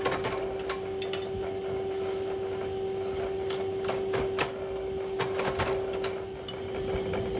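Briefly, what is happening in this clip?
Mechanical forging press hot-heading carriage bolts.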